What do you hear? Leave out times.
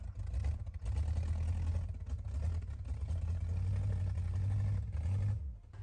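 Off-road vehicle's engine running and revving.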